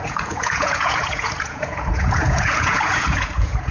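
Rough sea water surging and splashing against a rocky shoreline in heavy rain, a continuous rushing wash with irregular low rumbles.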